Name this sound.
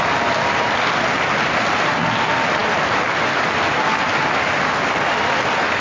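audience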